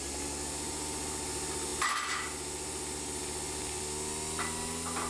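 Nespresso capsule coffee machine brewing, its motor running with a steady mechanical hum and a whine that slowly rises in pitch. A short hiss about two seconds in.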